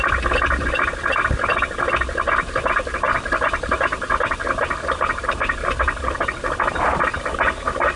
two hydrophonic microphones (stereo) lowered into water over a wall.
United Kingdom, European Union, 5 March 2013, 12:45